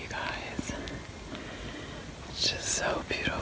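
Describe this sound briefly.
A person whispering, faint, in two short stretches of whispered words.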